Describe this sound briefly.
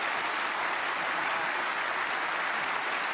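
Studio audience applauding steadily, a dense even clapping.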